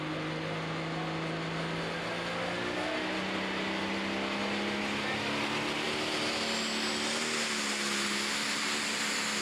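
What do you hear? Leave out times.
Turbocharged diesel engine of a John Deere limited pro stock pulling tractor revving up at the line.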